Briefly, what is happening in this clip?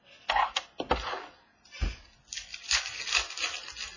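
Trading card packs being handled on a wooden table.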